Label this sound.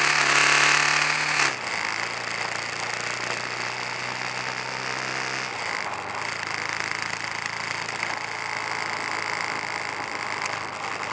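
motorcycle engine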